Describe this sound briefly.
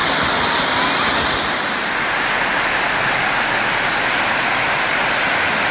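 Rushing water of Awamata Falls, a broad cascade sliding over bedrock, and of the river rapids below it: a steady, even roar of falling and flowing water.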